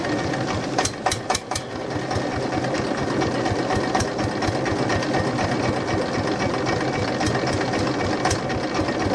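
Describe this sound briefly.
Long-tail boat engine running steadily at cruising speed with a fast, even knocking beat.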